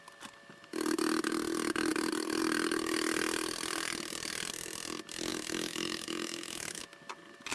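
Battery-powered caulking gun's motor running for about six seconds as it pushes adhesive out of a tube, starting about half a second in and cutting off suddenly near the end, with one brief dip partway through.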